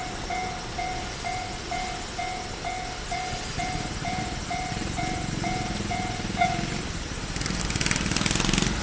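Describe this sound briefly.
A Japanese level-crossing warning bell rings in quick, evenly repeating dings.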